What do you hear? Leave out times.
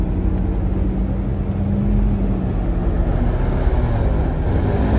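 City road traffic: engines running, with a steady low rumble and an engine hum that climbs slowly in pitch.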